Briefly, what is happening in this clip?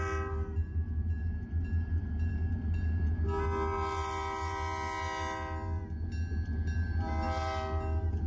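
EMD GP20 diesel locomotives approaching, their low rumble growing louder, while the lead unit's air horn sounds the grade-crossing pattern.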